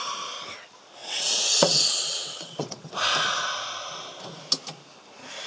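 A man breathing out heavily in long, hissing sighs, about three of them, as he soaks in the hot bath, with a few small clicks between them.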